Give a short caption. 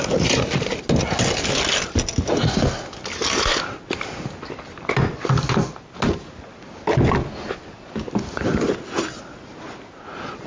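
Irregular knocks, scrapes and rustling of hands, a tape measure and a pencil working over plywood and rotten roof decking on a camper roof, as the rotten area is measured and marked out.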